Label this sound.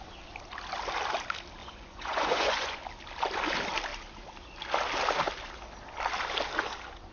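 water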